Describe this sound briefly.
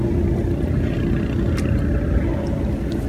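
Shallow water trickling and pouring through flooded grass, with scattered small splashes and a faint steady hum underneath.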